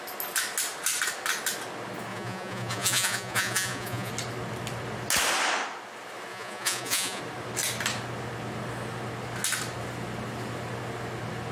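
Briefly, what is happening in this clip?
Rifle shots on a small indoor range.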